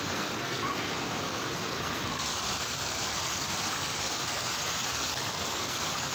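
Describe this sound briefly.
Water spilling over a low weir and foaming through the shallows below it, a steady rushing noise.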